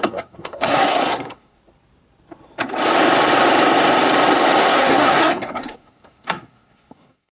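Domestic sewing machine stitching strips of cotton fabric together: a short run of about half a second, then a steady run of about three seconds that tails off as it stops. A single click follows.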